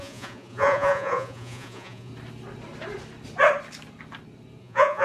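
A dog barking several times in short barks, some in quick pairs.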